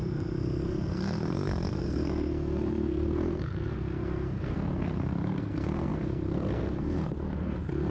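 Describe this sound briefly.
Sport quad's engine running hard under steady throttle, heard from the rider's own machine. Many short clattering knocks come from the chassis and suspension over the rough trail.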